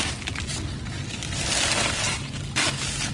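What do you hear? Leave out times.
Dry fallen leaves crackling and rustling as they are handled and a wooden stick is worked into the soil among them. Three sharp crunches stand out.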